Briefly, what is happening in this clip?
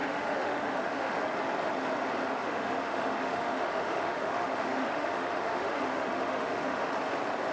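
Huron SXB 733 CNC milling machine running: a steady mechanical hum with a constant whine, while its milling head travels on the column.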